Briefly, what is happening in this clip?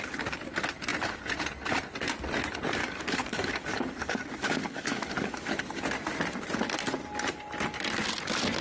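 Homemade 'Triton' tracked robot driving over thin snow, its metal-cleated tracks clattering in a fast, continuous run of clicks.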